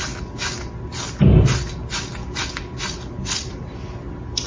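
Rubber scraper scraping batter around the sides of a stainless steel mixing bowl in quick repeated strokes, about three a second, with one dull thump about one and a half seconds in.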